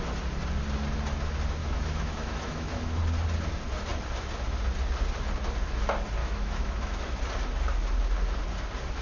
Southern Paarl, Paarl, South Africa - Rain on a tin roof
Stereo microphone under an tin roof over the entrance to the dwelling.
Connected directly to a Sony ICD-UX512F recorder. Un-edited.